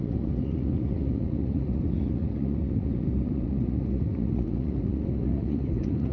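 Jet airliner cabin noise on approach to landing: the steady low roar of engines and airflow heard from inside the passenger cabin, with a faint steady hum above it.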